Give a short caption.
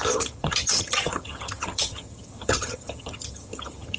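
Close-up eating sounds of a mouthful of rice and fish curry eaten by hand: wet chewing and smacking with short irregular clicks and crunches.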